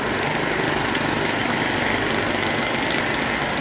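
A motor vehicle engine running steadily amid street traffic noise, with no sudden events.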